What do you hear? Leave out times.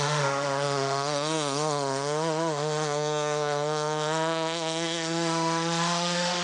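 Ford Focus rally car's engine held at high revs as it slides through a gravel corner, the revs wavering slightly mid-corner, over a hiss of tyres on loose gravel.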